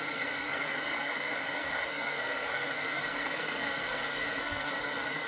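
Steam tank locomotive blowing off through its safety valves: a loud, steady hiss with several held tones in it, the sign that the boiler is at full working pressure.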